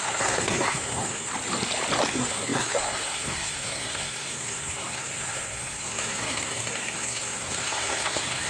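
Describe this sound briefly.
Stream water splashing and sloshing.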